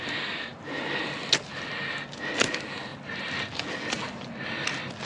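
Knife cutting and scraping through a wild boar's hide and meat along the ribs, with rustling and a few sharp clicks, the loudest about one and a half and two and a half seconds in.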